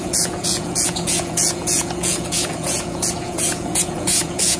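A fine-mist pump bottle of BH Paradise Set hydrating setting spray being spritzed again and again, in short hissing puffs about four a second.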